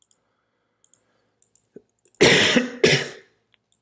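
A person coughing twice in quick succession, the two coughs about half a second apart, after a couple of seconds of quiet.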